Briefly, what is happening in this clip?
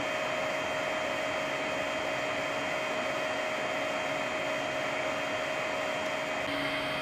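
3D printer running mid-print, its motors and print-head cooling fan making a steady mechanical hum with a constant whine.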